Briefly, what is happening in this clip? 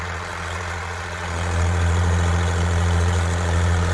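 Diesel engine of a County four-wheel-drive tractor working under load while pulling a plough, a steady low hum.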